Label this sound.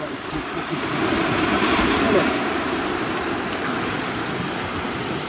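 ocean waves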